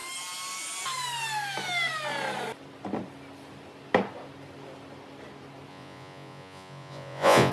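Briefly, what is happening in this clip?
A handheld electric woodworking tool's motor running with a high, slightly wavering whine.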